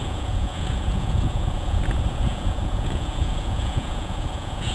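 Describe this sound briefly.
Small steam locomotive moving slowly along the track, with a steady low rumble.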